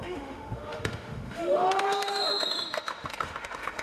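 Footballers shouting during play, with one long loud call about two seconds in, and a few sharp thuds of the football being kicked.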